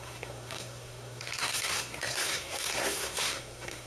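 Shiny food pouches crinkling as they are handled and lifted out of a plastic bucket, in a run of irregular crackling rustles starting about one and a half seconds in.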